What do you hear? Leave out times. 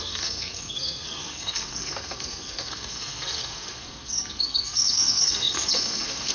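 Songbirds singing in a dawn chorus, with repeated quick trills, and two spells of splashing water.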